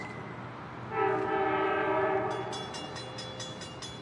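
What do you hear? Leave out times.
Horn of an approaching diesel commuter train, heard from a distance.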